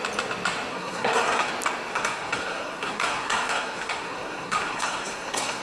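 Light, irregular clicks and clinks of kitchen utensils against bowls and dishes as food is prepared by hand.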